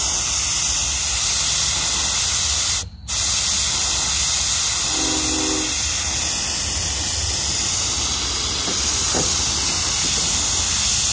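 Gravity-feed paint spray gun hissing steadily as compressed air sprays lacquer thinner through it to flush out the leftover paint. It breaks off briefly about three seconds in, then runs on until it stops suddenly at the end.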